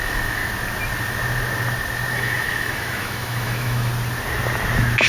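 A frog's long, steady, high trill that fades out past the middle, over a low steady hum, with a sharp click near the end.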